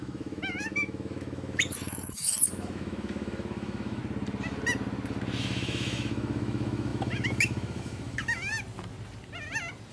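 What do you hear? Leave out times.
Baby macaque giving short scattered squeaks and chirps while it feeds, with two shrill high squeals among them.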